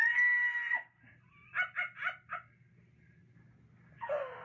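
A shrill, held cry lasting about a second, then four quick short calls, then a brief rasping call that falls in pitch near the end.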